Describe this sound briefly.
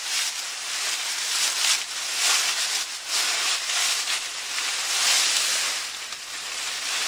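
Dry fallen leaves rustling and crunching as a person crawls through a thick layer of them: a continuous rough crackle that swells and fades.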